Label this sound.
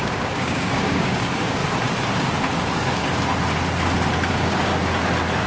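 rain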